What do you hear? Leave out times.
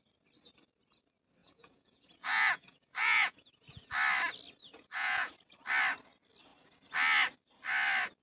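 House crow cawing.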